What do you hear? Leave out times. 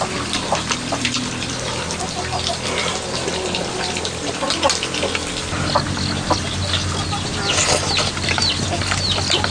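Chickens clucking in the background, with sharp clicks of chopsticks against a bowl now and then during eating.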